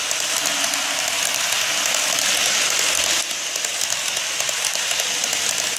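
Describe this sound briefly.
N-gauge model trains (TOMIX 103 series and KATO E231 series) running on the track: a dense, rapid clicking and rattle of the small wheels over the rails and joints, with a faint motor hum.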